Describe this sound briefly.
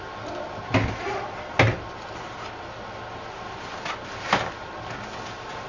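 Toilet paper being pulled off a roll and rubbed across a dry-erase whiteboard, with rustling and rubbing and four sharp knocks against the board or counter.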